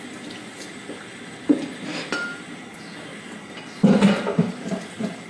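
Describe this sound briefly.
Kitchen clatter of pans and utensils over a steady low hiss: a few knocks.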